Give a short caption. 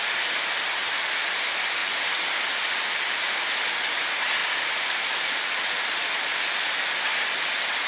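Steady light rain falling, an even hiss with a few sharper drop ticks here and there.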